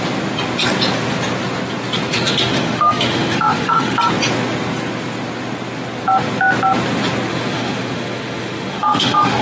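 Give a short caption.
Touch-tone (DTMF) keypad tones dialing a toll-free phone number.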